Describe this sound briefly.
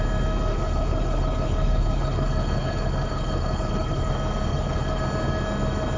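Helicopter heard from inside the cabin on a low approach to land: a steady turbine whine over the rotor's low, rapid beat.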